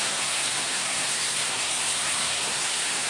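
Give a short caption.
Heavy rain pouring down in a steady, even hiss, with sheets of water streaming off the edge of a corrugated roof.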